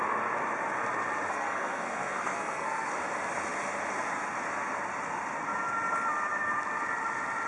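Street traffic noise with Dresden low-floor trams rolling past on wet, slushy tracks and road, a steady wash of rolling noise. About two-thirds of the way in, faint steady high tones join it.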